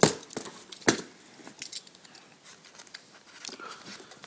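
Cardboard shipping box being cut open with a thin-bladed box cutter and handled: two short sharp cutting or scraping sounds about a quarter second and a second in, then faint scattered rustling and ticking of the cardboard.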